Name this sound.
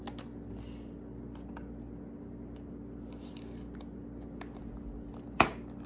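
scissors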